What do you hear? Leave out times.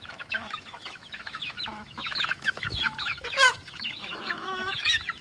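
Flock of young native chickens clucking and peeping as they feed.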